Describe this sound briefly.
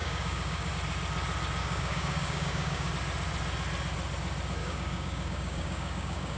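A 1969 Chevy pickup's V8 engine idling steadily after being started by a remote automatic starter.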